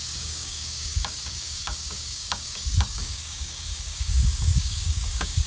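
Gas hissing steadily from a DragonPad ultralight canister backpacking stove whose flame keeps going out, with the piezo igniter clicking about five times as it is worked to relight the burner. Wind rumbles on the microphone in the second half.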